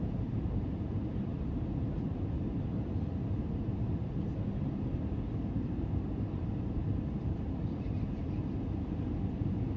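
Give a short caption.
Airliner cabin noise on the approach to landing: a steady low rumble of engines and rushing air heard from inside the cabin.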